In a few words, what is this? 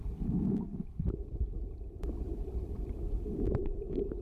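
water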